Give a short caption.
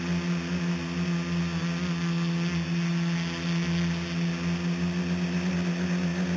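Electric motors and propellers of a scratch-built tricopter, heard from its onboard camera.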